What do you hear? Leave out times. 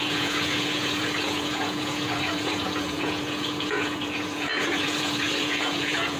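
Spice powder sizzling and crackling in hot oil in a steel kadai, with now and then the scrape and clink of a spatula stirring it, over a steady low hum.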